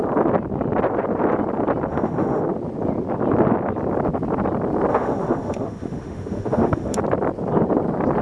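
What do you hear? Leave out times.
Wind buffeting the microphone aboard a boat at sea: a continuous, uneven rushing noise. There are a couple of faint clicks late on.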